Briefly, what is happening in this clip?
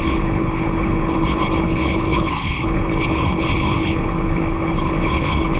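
Delta bandsaw running with a steady hum, its wide blade cutting through a stack of six brad-nailed plywood sheets. The steady tone breaks off briefly a few times.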